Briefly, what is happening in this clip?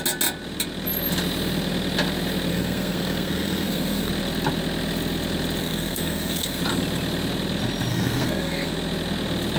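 Backhoe loader's diesel engine running steadily as it digs and loads earth into a dump truck.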